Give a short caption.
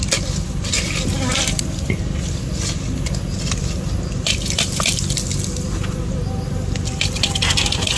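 Dry fallen leaves crackling and rustling under small movements.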